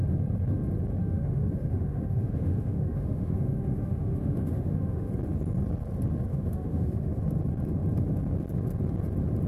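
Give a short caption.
Airbus A320 cabin over the wing during takeoff: the jet engines at takeoff power and the roll down the runway make a loud, steady, deep rumble.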